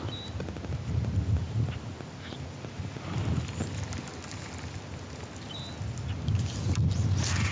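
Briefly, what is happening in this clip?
Low rumble of wind on the microphone with a few faint bird chirps scattered through.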